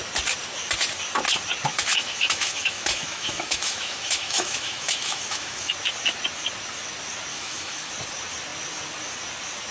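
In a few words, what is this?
wild boar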